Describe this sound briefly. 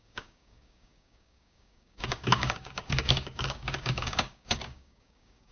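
Typing on a SteelSeries 6Gv2 mechanical keyboard with Cherry MX Black switches: quick runs of key clicks in about four bursts, with a few single keystrokes and short pauses between them.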